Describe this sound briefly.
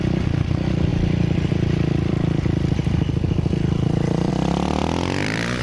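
Yamaha YZ450F's single-cylinder four-stroke engine running through a Pro Circuit Ti-4 titanium slip-on exhaust as the bike is ridden, revving up and down with the throttle. The sound level jumps abruptly a few times.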